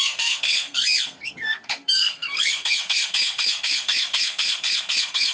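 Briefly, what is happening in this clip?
Caged budgerigars chattering with rapid high chirps and squawks that rise and fall in pitch.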